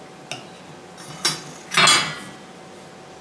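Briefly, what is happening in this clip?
Small stainless-steel toy pots, a pan and a utensil clinking and knocking now and then as they are handled, with about half a dozen separate clatters.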